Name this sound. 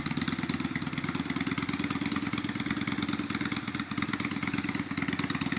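motorcycle engine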